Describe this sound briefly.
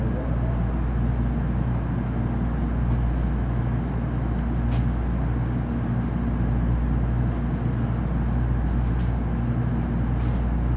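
Steady low hum inside a stopped N700-series Shinkansen car.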